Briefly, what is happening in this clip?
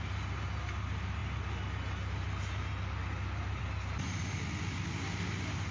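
Pakistan Railways ZCU-30 diesel locomotive (no. 6306) running, a steady low engine drone under a broad mechanical rush.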